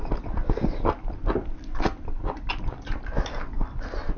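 Close-up eating sounds: crunchy chewing and biting, most likely of the shredded cold spicy beef tripe, with irregular clicks of chopsticks against porcelain bowls. A slurp from a bowl comes near the end.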